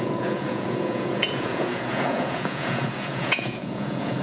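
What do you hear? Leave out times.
Horror short film's end-credits soundtrack.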